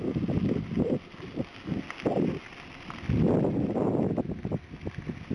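Wind buffeting the microphone of a handheld camera carried on a moving bicycle, coming in uneven gusts, loudest about midway, with scattered small knocks and clicks from the camera being handled.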